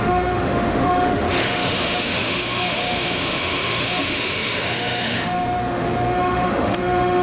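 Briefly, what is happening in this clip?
Haas VF-6 CNC vertical machining center running.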